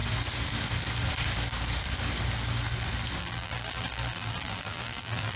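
Buckwheat-flour potato pakoras frying in hot ghee in a shallow pan on a medium gas flame: a steady sizzle with a few sharp pops.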